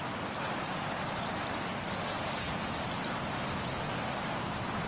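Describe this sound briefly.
Steady hiss of rain falling, with a few faint drop ticks.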